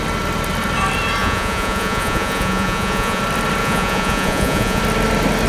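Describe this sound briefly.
Dazzini TCI260VH chain saw machine running, its cutting chain sawing a vertical cut into the ground.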